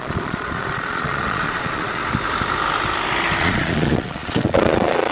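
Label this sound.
helicopter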